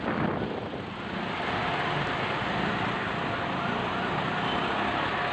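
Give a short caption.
Road traffic close by in a jam: bus and car engines idling and rumbling.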